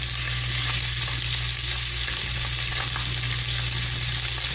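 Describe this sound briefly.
Seasoned fish fillets going into hot oil in a cast iron skillet.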